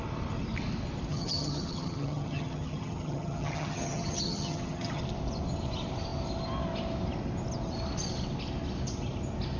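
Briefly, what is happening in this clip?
Outdoor dawn ambience: a steady low rumble with birds chirping now and then in short high calls.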